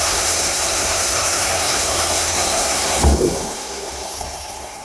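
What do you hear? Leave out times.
DeWalt corded drill running steadily at full speed, its bit boring through the top of a plastic drum.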